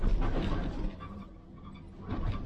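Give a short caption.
Excavator-mounted hydraulic breaker hammering brick and concrete rubble in three long bursts, heard from inside the cab. The excavator's engine runs steadily between the bursts.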